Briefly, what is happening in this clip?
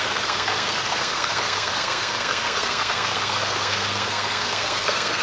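Small garden-pond waterfall running steadily, water spilling over stacked rocks into the pond.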